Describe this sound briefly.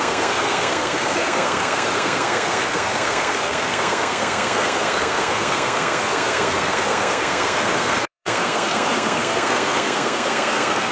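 Shallow rocky stream rushing and splashing over boulders in small cascades.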